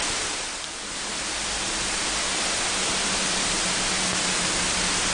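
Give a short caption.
Steady hiss of room tone and microphone noise, with a faint low hum and two light clicks.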